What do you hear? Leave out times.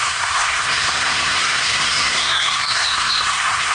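Soft trickling water fading in.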